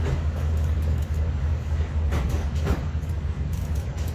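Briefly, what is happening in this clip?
Miniature park train running along its narrow-gauge track, heard from on board: a steady low rumble with sharp clicks and knocks now and then from the wheels on the rails.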